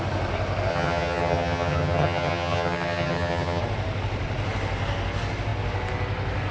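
Motorcycle engines idling, the steady low rumble of the camera bike, a Yamaha MT25 parallel twin, loudest over the other escort bikes.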